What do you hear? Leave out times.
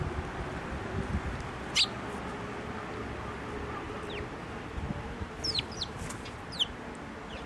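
Eurasian tree sparrows giving short, scattered chirps.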